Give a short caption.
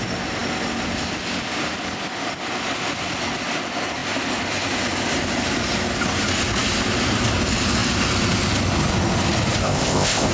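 Diesel-electric locomotive hauling a container freight train.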